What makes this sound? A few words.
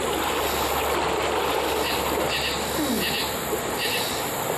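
insects, splashing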